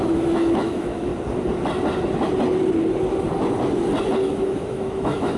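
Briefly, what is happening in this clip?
JR West 221 series eight-car electric train pulling away: its traction motors whine in several rising tones as it gathers speed, while the wheels clack over rail joints as the cars roll past.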